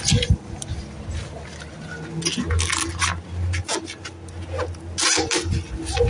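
Sponge in a rubber-gloved hand scrubbing the track of a plastic window frame: scattered short scraping and rubbing strokes, the loudest about five seconds in.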